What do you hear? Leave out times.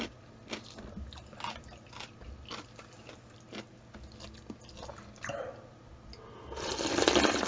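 Ramen noodles being slurped from the bowl in several separate slurps.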